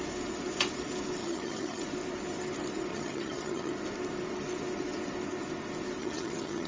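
Egg frying in a nonstick pan, sizzling steadily while a metal spatula scrapes and turns it, with one sharp tap of the spatula on the pan about half a second in. A steady low hum runs underneath.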